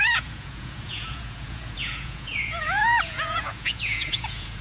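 Baby macaque giving high-pitched coos: a short rising-and-falling call at the start and a longer wavering one about three seconds in, with a few short falling chirps in between.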